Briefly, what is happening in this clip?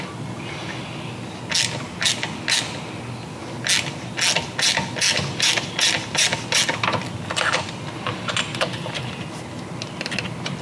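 Hand ratchet clicking as the shifter peg is tightened onto a motorcycle's shift lever: a few short strokes.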